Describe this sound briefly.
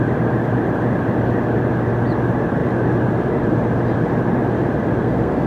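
Steady jet engine rumble of a Boeing 777-200ER coming in to land, holding an even level with no rise or fall.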